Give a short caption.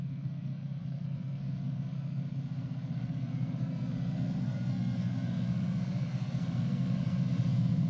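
Class 68 diesel-electric locomotive 68011 and its passenger train passing through a station without stopping. The diesel engine's low drone builds as the train approaches.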